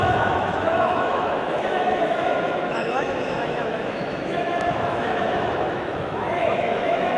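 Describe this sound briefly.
Indistinct voices of coaches and spectators calling out, echoing in a large sports hall.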